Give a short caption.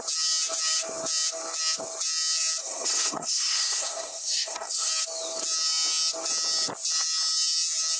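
Powered felt buffing wheel spinning with a steady motor hum and hiss as a hammer's steel head is pressed against it for final polishing.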